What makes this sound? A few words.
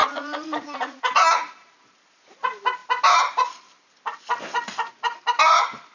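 chicken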